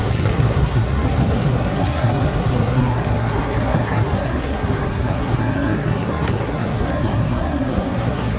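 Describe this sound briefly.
Steady low rumble inside a crowded subway car.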